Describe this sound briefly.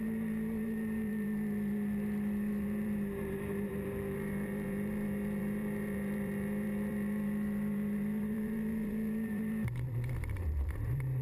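Honda CBR600RR's inline-four engine running at steady high revs.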